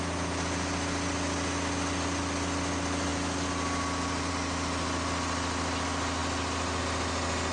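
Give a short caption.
Diesel engine of an older McNeilus garbage truck idling steadily up close. A higher hum above the idle shifts a few times.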